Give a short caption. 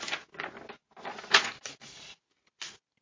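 Paper rustling as planner pages are handled and turned, in several short bursts.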